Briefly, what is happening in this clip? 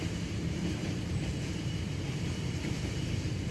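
Long freight train rolling past, its wagons running steadily and loudly over the rails.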